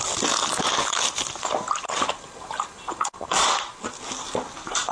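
Someone drinking from a thin plastic water bottle: the plastic crackles as it is handled and squeezed, with gulping.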